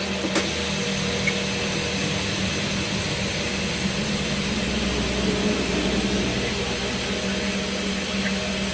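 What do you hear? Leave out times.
Opened VCR playing a tape.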